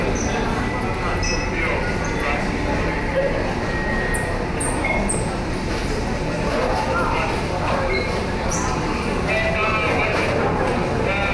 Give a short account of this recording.
In the station hall, Binaural recordings, Sony PCM D50 + Soundman OKM II